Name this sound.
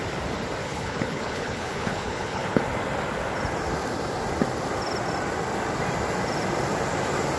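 ambient noise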